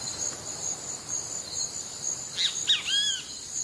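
Forest ambience: insects trilling in a steady, high, pulsing chorus, with a bird giving a few short sweeping calls about two and a half to three and a half seconds in.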